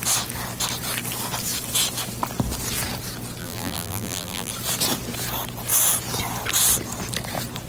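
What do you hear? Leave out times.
A Yorkshire terrier in labour making faint, quick wet clicks and smacks, scattered irregularly, over a steady low hum.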